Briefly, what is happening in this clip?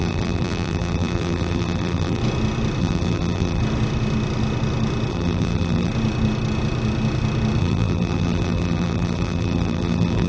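Boat engine idling.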